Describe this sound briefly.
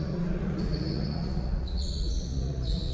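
A basketball bouncing on a sports-hall floor and players calling out at the far end of the court, echoing in the large gym over a steady low rumble.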